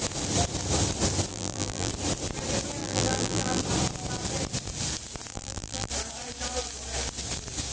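Stick (shielded metal arc) welding on galvanized iron pipe: the electrode's arc crackling and sizzling steadily, with a low hum joining in about halfway.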